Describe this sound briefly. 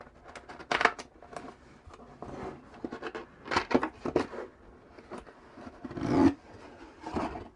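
Cardboard graphics-card box being opened by hand: a string of short scrapes and rubs of cardboard on cardboard, with a few sharp clicks, as the lid is worked loose and lifted off the inner box.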